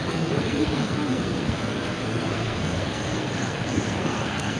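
An insect chirping in an even pulse, about two to three times a second, over a steady outdoor hiss, with a small knock near the end.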